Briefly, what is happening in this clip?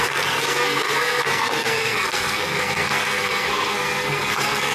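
Two slow juicers, a Hurom HU-300W and a Sharp Juicepresso EJ-CP10B, running together and crushing carrot sticks: a steady motor whine, with clusters of sharp cracking and crunching as carrots are pushed in and broken up by the augers.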